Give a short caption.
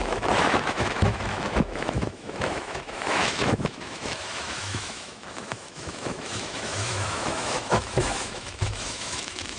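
Irregular rustling, scraping and knocking as a fabric-covered cardboard panel is handled and pressed against the adhesive-sprayed inside wall of a wooden steamer trunk.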